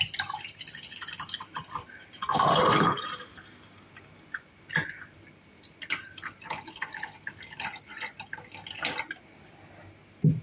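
Liquid poured from a plastic measuring jug into a ceramic mug, splashing and dripping unevenly, with one louder splash about two and a half seconds in. Two short dull knocks come near the end.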